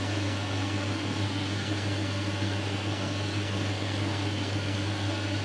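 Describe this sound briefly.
Boxford lathe running steadily with a strong low hum.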